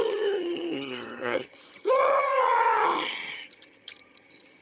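A person's voice making two drawn-out, wavering wails, the second rising and then falling in pitch.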